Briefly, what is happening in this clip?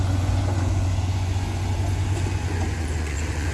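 Dump truck diesel engines running and idling, a steady low rumble with the engine pitch rising now and then.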